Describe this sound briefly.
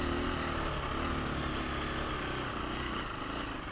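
KTM 350 four-stroke single-cylinder dirt bike engine being ridden at low to moderate revs. The revs rise and fall with the throttle and ease off briefly several times.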